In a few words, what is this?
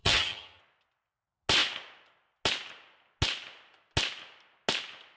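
rifle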